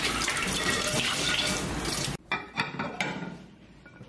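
Kitchen tap running into a sink for about two seconds, then stopping suddenly, followed by a few light knocks as a plate is handled for washing.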